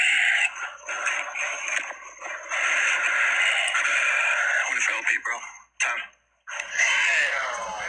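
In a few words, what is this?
crowd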